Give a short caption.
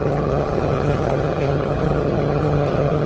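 Steady rumble of a Doha tram car running along the line, heard from inside the passenger cabin.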